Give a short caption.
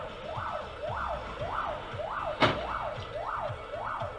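Emergency vehicle siren in a fast yelp.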